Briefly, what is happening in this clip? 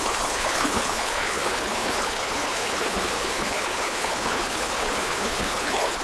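Small creek running over a shallow, rocky riffle: a steady, even rush of water.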